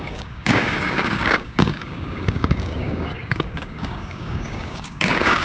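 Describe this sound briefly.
Aggressive inline skates rolling over rough concrete and grinding a crunchy concrete park ledge.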